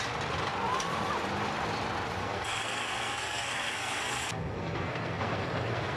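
Wooden roller coaster train clattering and rattling along its track. From about two and a half to four and a half seconds in, a louder, hissier rush cuts in and then cuts off abruptly, as a car passes close.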